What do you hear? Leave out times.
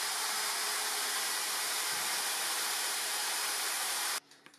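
Angle grinder fitted with a sanding disc running steadily while a hard maple knife-handle piece is sanded against it, a loud even rushing noise with a faint high whine.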